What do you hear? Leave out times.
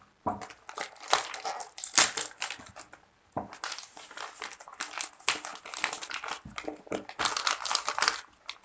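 Clear plastic wrap crinkling and tearing in irregular bursts as it is cut with scissors and pulled off a boxed product.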